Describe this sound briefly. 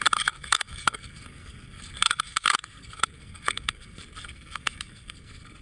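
Mountain bike descending a rough gravel dirt track at speed: a steady low noise of wind and tyres on the ground.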